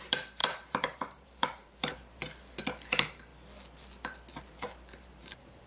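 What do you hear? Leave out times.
A metal spoon clinking and scraping against a glass measuring cup while seasonings are spooned in and stirred.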